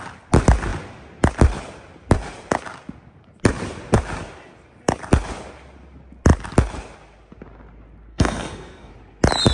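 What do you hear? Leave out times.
A 16-shot consumer firework cake firing.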